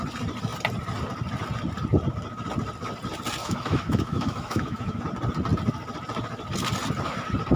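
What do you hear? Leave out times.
A small engine running steadily on the fishing boat, with a thin steady whine over its rumble and a few sharp knocks scattered through.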